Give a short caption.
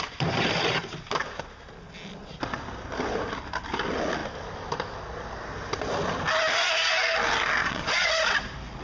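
Skateboard on concrete: wheels rolling, broken by a series of sharp board clacks and landings from tricks on ramps and a box.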